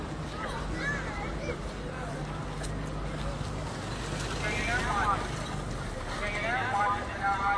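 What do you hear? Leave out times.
Crowd murmur in an open plaza.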